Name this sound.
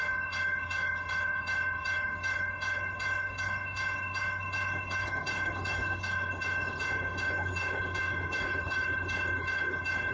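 crossing bell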